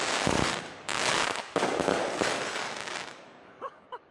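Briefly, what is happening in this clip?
Bonefireworks Triple Thunder Stars crackling battery firing.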